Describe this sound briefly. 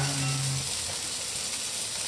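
Asparagus, onion and herbs sizzling steadily in butter in a frying pan on low heat.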